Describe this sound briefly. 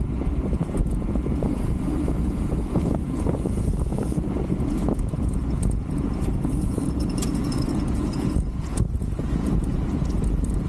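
Wind buffeting the microphone of a camera mounted on a racing bicycle at speed, a steady low rumble mixed with road and tyre noise.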